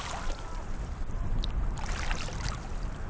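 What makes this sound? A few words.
lake waves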